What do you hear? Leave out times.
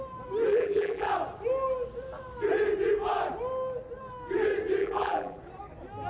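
Crowd of supporters chanting together in a repeating rhythmic phrase, many voices in unison, with sharp hits falling between the lines.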